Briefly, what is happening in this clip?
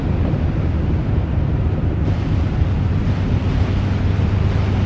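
Dark ambient intro track of a metal EP: a loud, steady low drone and rumble with sustained held tones.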